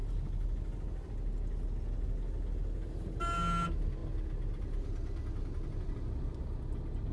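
Low, steady engine and road rumble of traffic, heard from inside a moving vehicle. A vehicle horn honks once, briefly, about three and a half seconds in.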